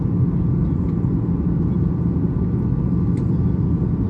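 Steady cabin noise inside a Boeing 737-800 in flight, heard from a rear window seat: its CFM56-7B turbofans and the airflow make a constant low rumble, with faint steady engine tones above it.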